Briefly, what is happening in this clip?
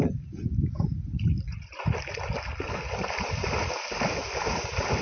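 Water lapping and gurgling close by.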